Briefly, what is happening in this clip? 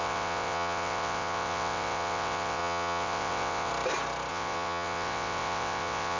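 Engine of a hydraulic log splitter running steadily as the ram drives an ash round through a home-built four-way wedge.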